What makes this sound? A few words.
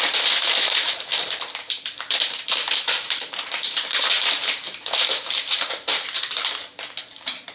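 plastic bag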